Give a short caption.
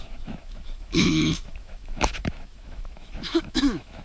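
A runner breathing hard.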